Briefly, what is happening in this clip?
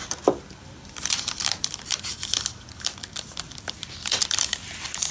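Thin plastic protective bag crinkling and rustling as a laptop is handled and slid out of it.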